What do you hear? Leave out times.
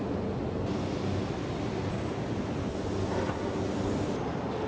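Factory machinery noise from crankshaft production: a dense, steady clatter and hiss with a low hum. It changes abruptly several times as short clips of different machines cut from one to the next.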